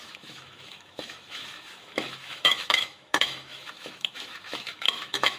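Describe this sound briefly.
Slotted steel spatula stirring dried red chillies and curry leaves in a metal kadai, scraping and clinking against the pan again and again at an uneven pace, over a faint sizzle of dry-roasting.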